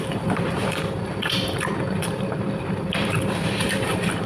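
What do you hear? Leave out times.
Close-miked eating: chewing, biting and wet mouth clicks from someone eating grilled chicken and rice by hand, in scattered short sharp bursts.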